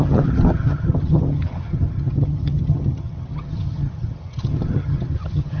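Wind buffeting the microphone in an uneven low rumble, with a few faint taps and rustles.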